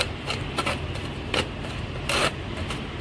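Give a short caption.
A spoon rubbing dry custard powder mix through a stainless steel mesh sieve.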